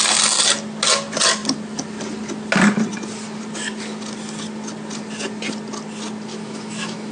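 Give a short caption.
Scattered plastic clicks and short scrapes, some in quick runs, as ATR tile-leveling caps are twisted down on their spindles and tiles are handled.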